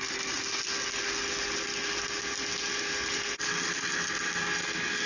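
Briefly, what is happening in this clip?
Stick (arc) welding: the electrode's arc crackling and sizzling steadily against steel as a weld is laid on a stair stringer, with a steady hum underneath.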